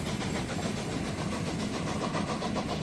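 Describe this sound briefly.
Steam locomotive working a passenger train.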